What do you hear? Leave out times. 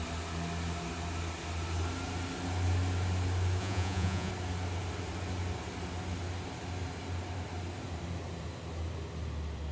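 Two coupled Class 143 Pacer diesel multiple units pulling away, their underfloor Cummins diesel engines running under power with a steady low drone. The sound slowly fades as the train draws off.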